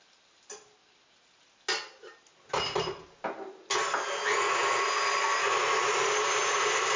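A few clicks and knocks as the mixer head is handled, then a KitchenAid tilt-head stand mixer is switched on about halfway through and runs at a steady speed, its wire whisk whipping egg whites in the steel bowl.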